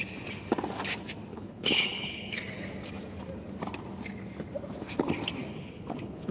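Tennis rally on a hard court: the ball is struck back and forth by racquets, a sharp hit every second or so, between players' footsteps. A short high squeak, likely a shoe on the court, comes about one and a half seconds in.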